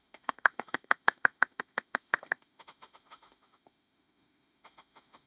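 An animal calling in a rapid run of sharp, evenly spaced notes, about six a second for two seconds, then fainter runs of calls, over a steady high-pitched whine.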